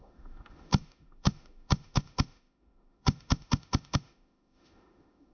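MTW Wolverine HPA airsoft rifle firing single shots: five sharp cracks about half a second apart, then after a short pause six more in quicker succession.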